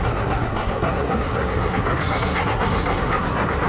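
A dog panting steadily in quick, even breaths.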